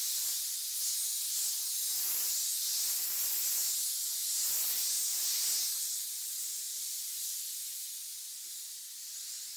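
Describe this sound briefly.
Pressurized spray hissing steadily on a car during a wax service, swelling and easing again and again as the stream moves.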